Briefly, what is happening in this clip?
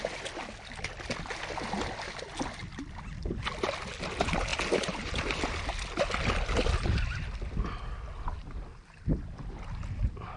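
Hooked redfish splashing and thrashing at the water's surface beside a kayak, over water sloshing and wind on the microphone, with scattered sharp knocks.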